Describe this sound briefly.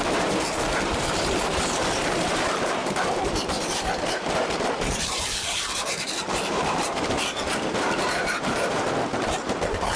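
A long string of firecrackers going off in a rapid, continuous crackle of small bangs.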